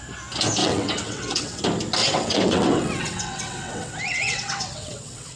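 Several sharp metal clunks and knocks, about a half to two and a half seconds in, as a person climbs onto the Case 580 Super M backhoe loader's step and reaches into its cab. Birds chirp in the background.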